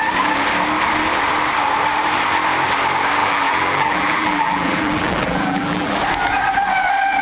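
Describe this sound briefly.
Dodge Challenger SRT8's V8 engine running hard while its tyres squeal in long, steady slides: four squeals.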